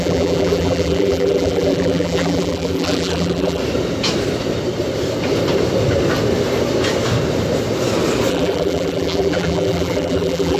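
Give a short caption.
Empty iron-ore gondola wagons rolling past: a steady rumble of steel wheels on the rails, with sharp clicks and clanks now and then.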